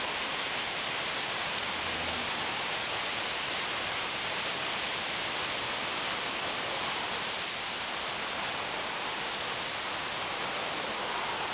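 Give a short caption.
A river in flood rushing through whitewater rapids over boulders: a loud, steady rush of water.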